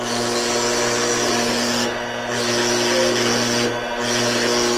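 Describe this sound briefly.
CNC router spindle running with a small router bit cutting sheet material: a steady hum with a rasping cutting noise on top.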